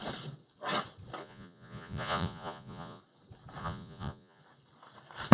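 Rustling handling noises in short irregular bursts, with one sharp click near the end.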